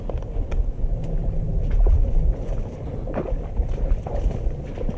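Wind buffeting the microphone as a heavy low rumble, with dry cattail stalks rustling and crackling in short irregular snaps as they brush past.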